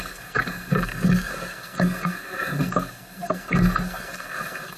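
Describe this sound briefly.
Small sailboat heeled and moving through choppy water: waves slapping and splashing against the hull over the rush of water and wind on the camera microphone, with frequent irregular knocks.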